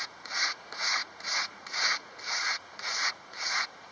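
A toothbrush scrubbing dirt off a thin copper token held on a denim-covered knee, in even back-and-forth strokes about two a second.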